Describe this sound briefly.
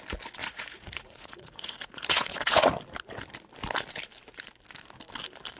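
Foil trading-card pack wrappers crinkling and crumpling in the hands.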